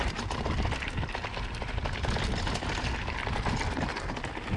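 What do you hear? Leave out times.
Mountain bike riding fast down a trail: tyres running over the loose trail surface and the bike rattling with many sharp clicks over bumps, over a low rumble of wind on the microphone.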